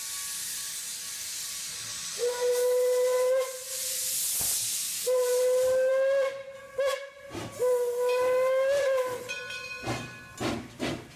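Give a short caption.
Detroit & Lima Northern 4-4-0 steam locomotive venting a hiss of steam.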